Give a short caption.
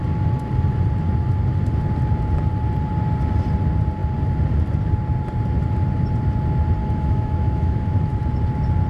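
Cabin noise inside a Boeing 787-8 airliner taxiing: a steady low rumble with a constant whine held on one pitch.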